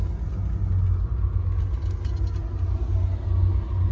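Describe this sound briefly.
Low, steady rumble of a moving Amtrak Superliner sleeping car heard from inside a roomette, with scattered clicks and rattles.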